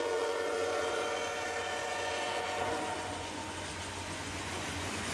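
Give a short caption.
Norfolk Southern freight train led by a GE D9-44CW locomotive blowing its multi-chime air horn for a grade crossing.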